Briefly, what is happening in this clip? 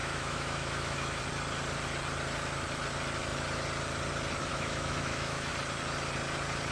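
Outrigger motorboat's engine running steadily under way.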